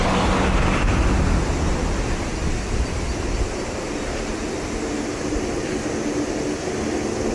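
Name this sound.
turboprop aircraft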